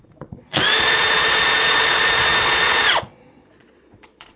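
Cordless power drill running steadily at one speed for about two and a half seconds, with a steady whine, then stopping with a brief drop in pitch; it is likely backing out screws to free the impact wrench's gearbox assembly.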